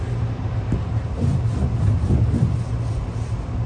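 Rag rubbing and wiping across the aluminum hood of a semi truck, taking off a product that has softened the old finish, over a steady low hum.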